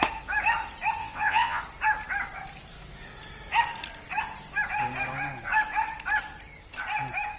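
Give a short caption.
An animal calling repeatedly.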